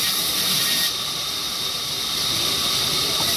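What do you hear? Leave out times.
Large vertical band saw ripping mahogany planks: a steady high whine over a loud hiss.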